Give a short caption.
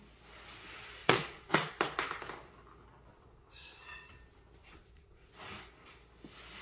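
A small hard object dropped to the floor.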